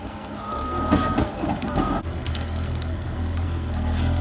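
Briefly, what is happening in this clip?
Diesel engine of a crawler bulldozer working, its low hum rising and falling with load, with clanking and knocking from the tracks and blade as it pushes through brush.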